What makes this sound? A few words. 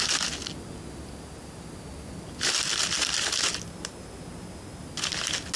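plastic bag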